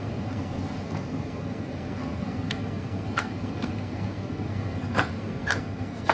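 Cooker extractor fan running with a steady hum, and several sharp clicks over the second half, the loudest three close together near the end.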